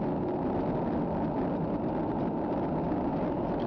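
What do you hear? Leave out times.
Steady, loud road and wind noise of a car travelling at highway speed, heard from inside the car.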